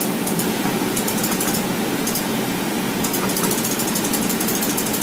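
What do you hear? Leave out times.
A hamster gnawing and chewing its food: a fast run of tiny crunching clicks.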